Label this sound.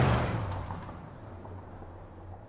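vehicle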